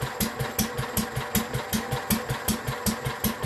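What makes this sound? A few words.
stationary engine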